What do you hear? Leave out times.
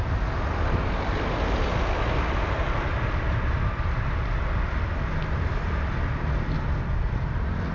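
Steady wind rush on the microphone while moving along a road, mixed with the noise of cars driving past.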